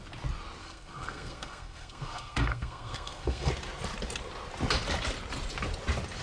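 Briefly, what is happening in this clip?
Footsteps over loose slate rubble: irregular knocks and clatter of slate pieces underfoot.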